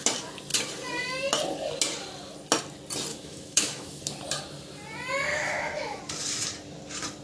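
Metal spatula scraping and knocking against a kadai as potatoes, moong dal and masala are stirred, with repeated sharp clicks over a low sizzle of the frying spice paste. A brief high rising cry-like sound comes twice, about half a second in and again about five seconds in.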